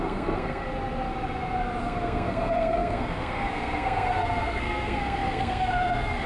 Jingmei Station, Taipei, Taiwan - In the MRT stations
Taipei City, Taiwan, 7 November 2012, 07:56